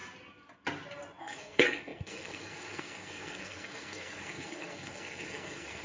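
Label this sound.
cooking pan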